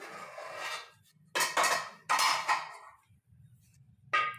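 Metal cookware being handled: an aluminium pot's lid and a steel ladle clattering as they are taken off the pot. There are several metal clanks with a short ring, and a sharp ringing clink near the end.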